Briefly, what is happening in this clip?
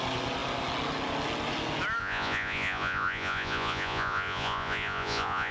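Several mini stock race cars running hard around a figure-eight track, engines revving up and down, with many overlapping pitches rising and falling as cars accelerate and lift.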